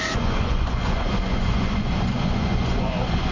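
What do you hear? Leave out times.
Jet flight-line noise around F-16 fighters.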